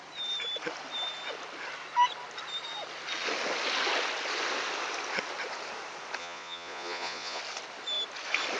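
Shallow seawater splashing and washing as a dog paws and noses at it, swelling about two and a half seconds in and again near the end, with a few faint short high squeaks.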